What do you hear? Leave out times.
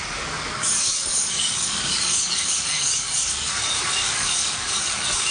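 Handheld angle grinder grinding down weld joints on a steel bar grille, a steady harsh grinding of the disc on steel.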